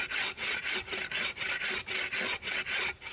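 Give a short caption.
Metal-framed folding bow saw cutting through a log in quick, even back-and-forth strokes.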